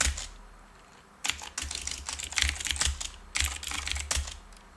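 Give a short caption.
Typing on a computer keyboard: bursts of rapid key clicks with short pauses between them, a dull low thud under each burst.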